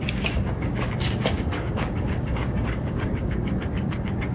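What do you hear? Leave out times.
Electric flopping-fish cat toy running, its motor-driven tail making a rapid, steady ticking and rustling, which goes on as the cat grabs and kicks at it on the carpet.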